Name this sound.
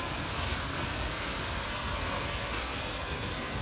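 waterfall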